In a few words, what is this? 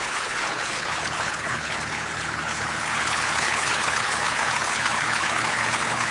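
applause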